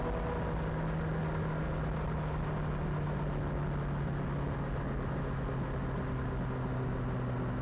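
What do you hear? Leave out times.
Kawasaki ZX-10R's inline-four engine running under way over heavy wind rush.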